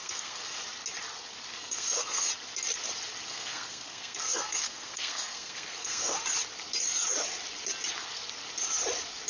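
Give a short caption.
Food frying in a pan with a steady sizzle.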